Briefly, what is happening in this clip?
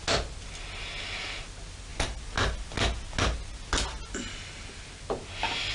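Hand tools clicking and knocking on the metal cross slide of a Pratt & Whitney Model B lathe during reassembly.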